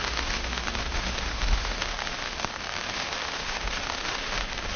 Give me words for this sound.
umbrella under rain
Bruit des gouttes d'eau frappant un parapluie. « Demandez à un Basque pourquoi il pleut, il vous répondra : il ne pleut pas, il est vert !
Les commentaires sont aussi les bienvenus :-)
Sound of raindrops hitting an umbrella.
Want to support this sound project?
Many many thanks